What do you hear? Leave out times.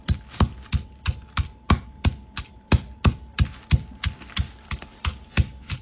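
Stone pestle pounding in a granite mortar, crushing chillies, garlic, anchovies and belacan into a wet sambal paste.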